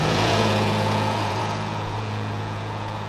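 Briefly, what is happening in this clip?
A car engine running close by.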